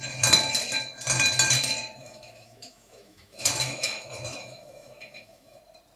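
Small draw balls rattling and clinking against a glass bowl as a hand stirs them, with the glass ringing thinly. There is a burst of about two seconds, then a shorter one a little after halfway.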